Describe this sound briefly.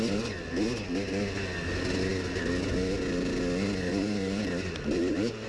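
Dirt bike engine recorded close up from on board, its pitch rising and falling continually as the rider opens and closes the throttle along the trail.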